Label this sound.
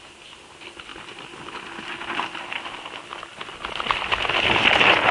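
mountain bike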